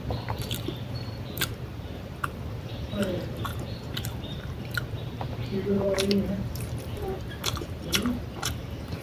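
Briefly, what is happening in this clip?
Close-miked chewing and mouth sounds of a person eating rice and egg curry by hand, with many small wet clicks and smacks over a low steady hum.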